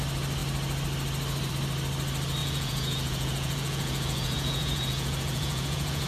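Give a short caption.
Robinson R44 helicopter heard from inside the cabin, its six-cylinder Lycoming piston engine and rotors running steadily with a strong low hum.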